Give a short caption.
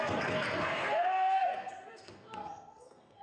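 Basketball game in a reverberant sports hall: the ball bouncing on the hardwood floor amid players' and spectators' calls and shouts.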